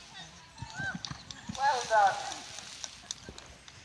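Horse's hooves thudding on the sand arena after a jump, with a quavering, falling whinny about two seconds in.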